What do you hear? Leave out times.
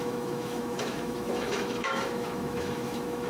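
Wooden spoon stirring lentils in a skillet, giving a few scattered clicks and knocks against the pan.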